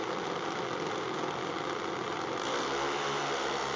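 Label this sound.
dragster engine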